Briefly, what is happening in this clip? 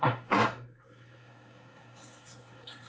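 Foil Topps Chrome trading-card pack wrappers being torn open and crinkled by hand, in irregular crackling bursts.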